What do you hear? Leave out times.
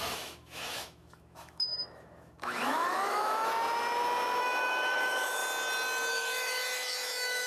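Electric hand planer shaving a foam surfboard blank.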